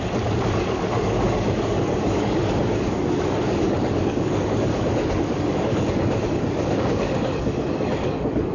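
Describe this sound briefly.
JR 485 series electric multiple unit, six cars, passing straight through a station at speed.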